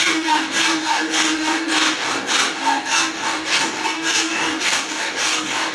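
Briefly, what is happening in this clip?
Hacksaw cutting through a stag (deer) antler clamped in a vise.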